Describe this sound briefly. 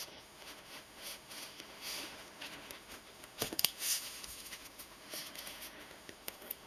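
Craft knife blade scoring along a line in a thin sheet of obeche wood, pass after pass: a run of light scratchy strokes with a few sharper clicks.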